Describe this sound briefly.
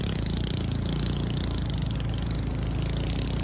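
Motorcycle engine running under light, uneven throttle on a bumpy dirt trail, its pitch wobbling up and down. A high wavering buzz runs alongside it.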